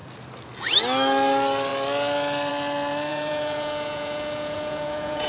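Electric motor and propeller of a radio-controlled model plane throttled up about a second in, its whine rising quickly in pitch and then holding steady for several seconds before cutting off suddenly near the end.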